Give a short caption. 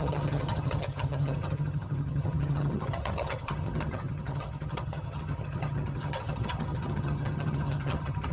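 Hero Splendor's single-cylinder four-stroke engine running as it rides over rough, stony ground, with many sharp rattling knocks from the bike's body. The rider blames the rattle on the bike having been raised.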